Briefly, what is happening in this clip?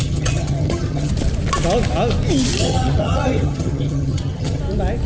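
Badminton rackets striking a shuttlecock during a rally: a string of sharp hits.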